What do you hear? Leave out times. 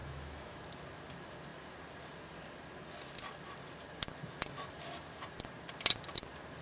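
Small metallic clicks and clinks of a stainless steel watch bracelet's links and clasp being handled.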